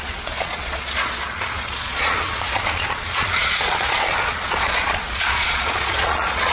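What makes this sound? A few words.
footsteps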